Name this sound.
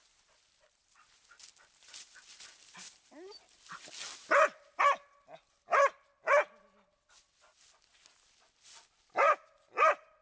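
dog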